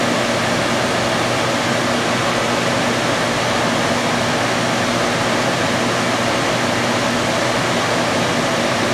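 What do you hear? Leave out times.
Lampworking bench torch burning with a steady rushing hiss, over a faint low hum.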